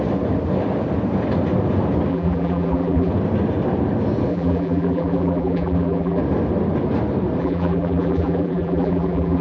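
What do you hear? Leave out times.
Rail train running.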